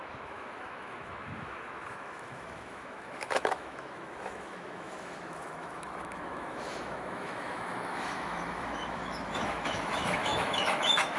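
Street traffic: a steady rush of a passing vehicle that grows louder towards the end. A brief cluster of sharp clicks comes about three and a half seconds in, and a few short high chirps come near the end.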